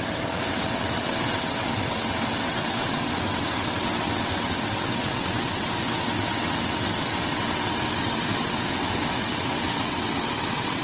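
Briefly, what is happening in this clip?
CityCat 5000 compact street sweeper working: its engine and suction fan running steadily with a strong high hiss as the brushes sweep the paving.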